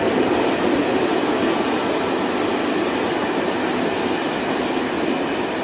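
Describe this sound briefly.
Train of Corail passenger coaches rolling past, a steady rumble of wheels on rail that slowly fades.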